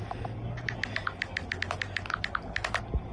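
Smartphone keypad clicks as digits are tapped in, a quick run of about a dozen and a half taps that starts about half a second in and lasts some two seconds.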